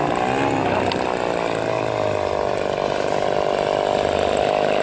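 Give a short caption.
Two-stroke petrol grass-cutter engine powering a radio-controlled model airplane in flight, its pitch sliding up and down with throttle and as the plane passes.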